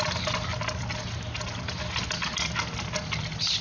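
Irregular crunching and crackling over gravel as a quarter-scale wooden logging arch is pulled along, its spoked wooden wheels rolling and a log dragging beneath the axle, with a steady low rumble underneath.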